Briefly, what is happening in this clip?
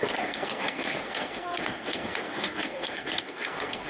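Tea-harvesting shears clipping tea bushes.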